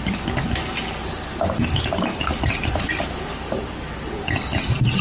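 Water poured from a jug into a pan of raw chicken pieces and vegetables: faint trickling with scattered small drips and splashes.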